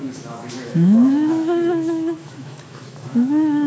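A voice humming playfully in two long held notes, each sliding up at its start and then holding steady, with a quiet pause between them.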